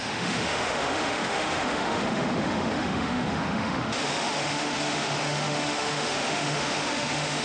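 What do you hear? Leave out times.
Aircraft noise on a carrier flight deck.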